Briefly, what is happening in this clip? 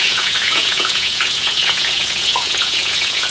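Whole raw chicken sizzling in hot oil in a wok with fried smashed ginger.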